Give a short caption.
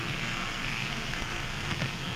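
N-gauge model train running along the track, heard from a camera riding on it: a steady low hum with a hiss, and a few faint clicks.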